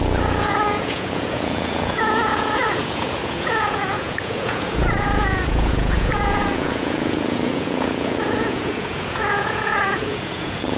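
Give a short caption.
Cats calling during mating.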